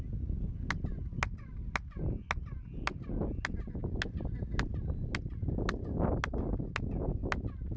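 Hand claps, about two a second, in front of the stepped stone staircase of El Castillo, Chichen Itza. Each clap is answered by a short falling chirp echo off the steps: the staircase echo known for sounding like a quetzal bird's call.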